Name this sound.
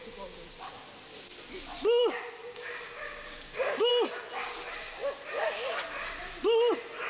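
calls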